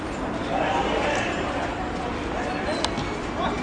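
Footballers' distant shouts and calls across an open pitch over steady outdoor background noise, with one sharp knock about three seconds in.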